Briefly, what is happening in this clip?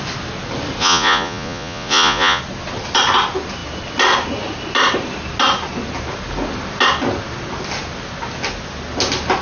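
Hand tool clinking against the steel parts of a tripod arm rest while its screws are tightened.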